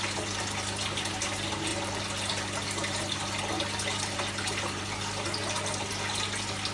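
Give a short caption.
Aquarium water bubbling and trickling from the tank's aeration and filtration, steady, with a small patter of drips, over a steady low hum from a pump.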